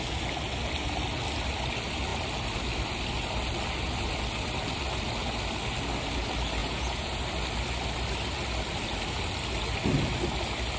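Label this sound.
running water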